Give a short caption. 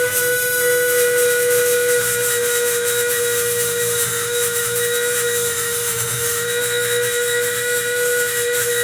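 Mueller electric blade coffee grinder running steadily at full speed, a loud motor whine with a gritty hiss over it, as it grinds dried cayenne peppers to powder.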